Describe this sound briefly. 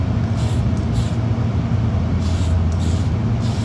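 Paint sprayed onto a plastic model car body in about a dozen short hissing bursts, in groups with brief pauses, over a steady low machine hum of spray-booth or compressor equipment.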